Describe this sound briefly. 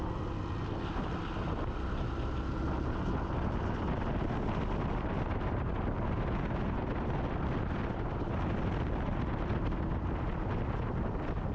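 Steady, loud wind noise buffeting the microphone, as on a camera carried by a moving rider.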